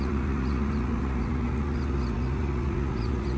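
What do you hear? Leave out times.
JCB 3DX backhoe loader's Kirloskar diesel engine running steadily under hydraulic load as the backhoe digs and dumps soil, with a few sharp knocks from the bucket and soil.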